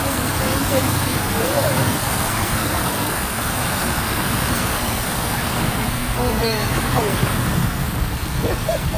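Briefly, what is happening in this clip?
Truck driving through deep floodwater in heavy rain: water spraying and rushing against the underside, a loud steady wash over the low rumble of the road.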